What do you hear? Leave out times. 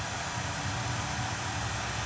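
Corded electric drill mounted in a homemade drill-press stand, running under load as the bit is fed into a metal plate.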